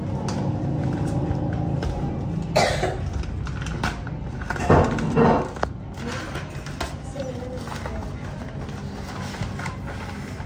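Gift-wrap and tissue paper crinkling and tearing in a few short bursts, about two and a half seconds in, again around four and a half to five and a half seconds in, and near the end, as small hands unwrap a present.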